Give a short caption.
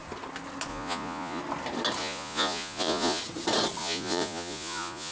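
A metal ladle scraping and clanking against a wok as fried rice is stir-fried, over a steady sizzle.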